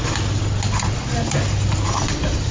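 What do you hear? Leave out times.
Light, irregular metal clicks of a screwdriver turning a screw home in a chainsaw's housing, over a low steady hum.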